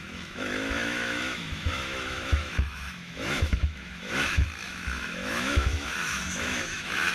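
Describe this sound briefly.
Motocross bike's engine revving hard and dropping back over and over as the rider accelerates and shifts around the track, with wind noise on the onboard microphone and frequent low knocks from the bike and suspension taking bumps.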